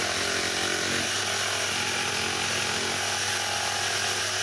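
Ryobi 18V One+ HP brushless one-handed reciprocating saw cutting across the grain of a piece of timber. It runs steadily and evenly under load.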